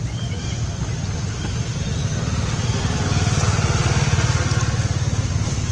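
Motorcycle engine running nearby, a steady low pulsing rumble that grows louder about halfway through and eases slightly near the end.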